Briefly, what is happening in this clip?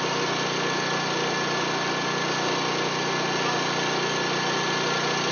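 Fire truck engine running steadily, an unchanging mechanical drone with a faint steady whine over it.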